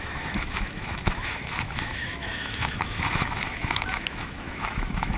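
Muffled footsteps and scuffs on wet, muddy ground picked up by a chest-mounted camera, a few sharp knocks at uneven intervals over a low hiss, with faint voices in the background.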